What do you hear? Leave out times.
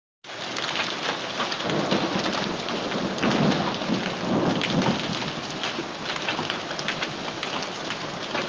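Hailstorm with heavy rain: a steady rush of rain dotted with many sharp clicks of hailstones striking hard surfaces.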